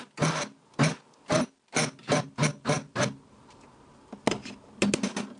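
Immersion blender pureeing cooked damson plums in a steel pot, run in short pulses about twice a second, a few more spaced out near the end; faint.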